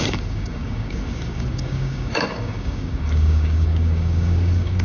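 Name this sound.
splitting wedge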